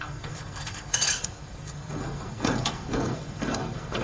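Irregular sharp knocks and clinks, a cluster about a second in and then several more about every half second, over a steady low hum.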